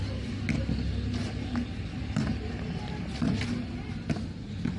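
A volleyball being hit back and forth in a rally: a series of sharp slaps of hand on ball, five in all, the loudest about three and a half seconds in.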